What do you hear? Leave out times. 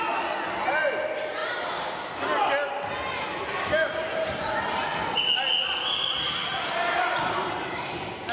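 Basketball bouncing and being dribbled on a hardwood gym floor, with many overlapping voices of players and spectators ringing in the hall.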